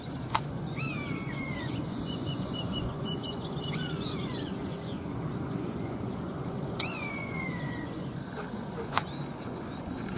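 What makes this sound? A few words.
buzzard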